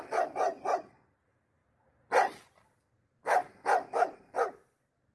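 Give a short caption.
A dog barking over and over: quick runs of three to five barks alternate with single barks, separated by short pauses.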